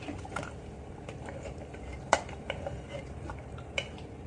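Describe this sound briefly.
Steel ladle clinking against the inside of an aluminium pressure cooker while potato and pea curry is stirred. About seven sharp clinks come at uneven intervals.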